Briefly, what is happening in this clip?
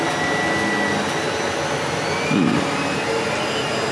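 3D printers running: a steady whir of cooling fans with stepper-motor tones that hold, shift and glide in pitch as the print heads move.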